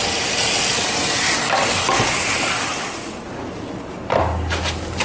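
Kitchen faucet water running steadily at the sink, shut off about three seconds in. A few light knocks of handling at the sink, the sharpest near the end.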